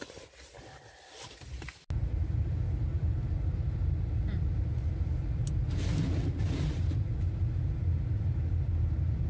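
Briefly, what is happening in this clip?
Car engine heard from inside the cabin.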